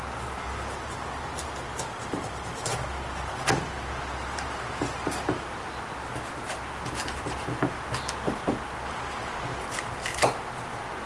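A knife cutting open a large elephant ear sweet pepper: scattered crisp clicks and snaps, the sharpest about three and a half, seven and a half and nine and a half seconds in, over a steady low hum.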